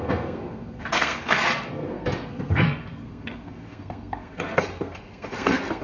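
A knife slitting the packing tape on a cardboard shipping box: a series of short scraping rasps, with a few knocks as the box is handled.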